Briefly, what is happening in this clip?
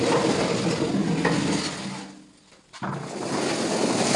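Potatoes poured from a metal wheelbarrow tumbling into a wooden bin and rolling on a concrete floor.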